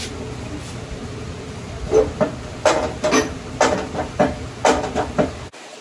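Metal wheeled stand carrying a sliding miter saw rattling and clanking as it is rolled and set in place: about ten sharp knocks over some three seconds, starting about two seconds in.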